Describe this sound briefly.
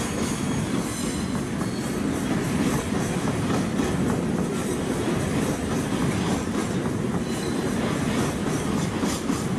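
JR Kyushu 783 series limited express electric train standing at the platform with its onboard equipment running steadily.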